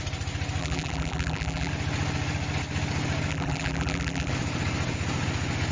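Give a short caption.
Band sawmill running steadily, its blade cutting lengthwise through a large log: a continuous loud mechanical drone with the hiss of the blade in the wood.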